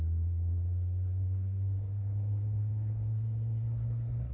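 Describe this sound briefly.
Car engine and road noise heard from inside the moving car's cabin.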